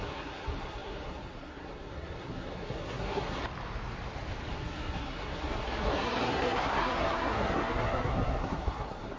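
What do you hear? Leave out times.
Sea waves washing in on a rocky shore.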